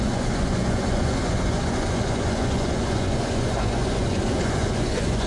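Steady road noise from riding in a moving vehicle through city traffic: engine and tyre noise mixed with the hum of surrounding traffic, with wind rumbling on the microphone.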